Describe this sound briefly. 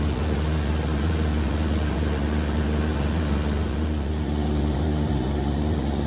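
Cessna 172's piston engine and propeller droning steadily in flight, heard from inside the cabin with a strong low hum and an airflow hiss.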